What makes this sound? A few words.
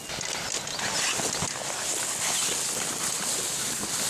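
footsteps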